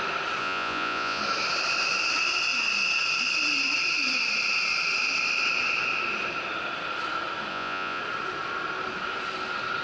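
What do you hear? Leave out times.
Station platform sound of trains: a steady mechanical hum with faint distant voices.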